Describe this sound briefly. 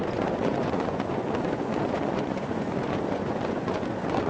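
Wind rushing over the microphone at the open window of a moving passenger coach, with the steady running noise of the train on the rails beneath it.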